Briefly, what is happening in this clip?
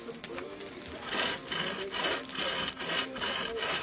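Wooden-framed bow saw cutting through a log with quick back-and-forth strokes, each stroke a rasp of the teeth in the wood.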